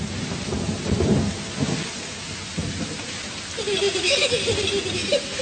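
Steady hiss of rain with an uneven low rumble.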